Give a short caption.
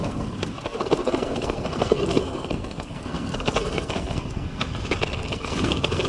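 Mountain bike rolling along a dirt trail: tyres on the packed dirt with a steady run of small rattles and knocks from the bike over the bumps.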